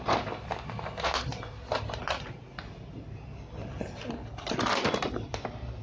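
Loose sheets of paper rustling and crinkling as they are handled and leafed through: short scattered rustles, busier for about a second around four and a half seconds in.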